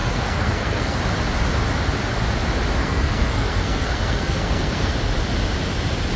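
Steady roar of falling water from Skógafoss, a large waterfall, with wind rumbling on the microphone.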